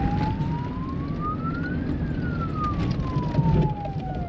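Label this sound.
siren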